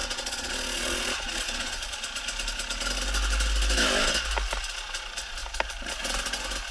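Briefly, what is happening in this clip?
Dirt bike engine running and revving up and down over rough ground, with sharp knocks and clatter from the bike over rocks.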